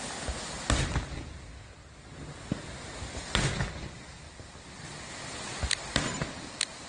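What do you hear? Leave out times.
Aerial firework shells launching and bursting in a string of sharp bangs.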